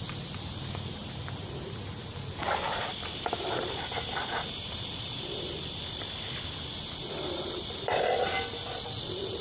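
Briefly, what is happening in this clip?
Steady high-pitched insect chorus, with a few sharp clicks and taps of a metal spatula as fried eggs are lifted and laid onto a tortilla.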